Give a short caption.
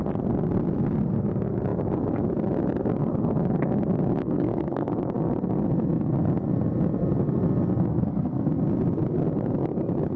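Steady rumbling roar of the space shuttle Atlantis's rocket engines and solid rocket boosters during ascent, about a minute after liftoff.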